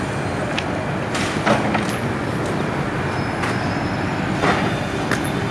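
Steady background rumble of a container loading yard with a few sharp knocks, the loudest about one and a half seconds in and smaller ones near the end.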